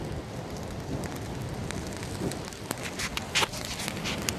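Small wood campfire crackling with scattered sharp pops, and a few louder crunches on dry leaf litter in the last two seconds, the loudest just before the end.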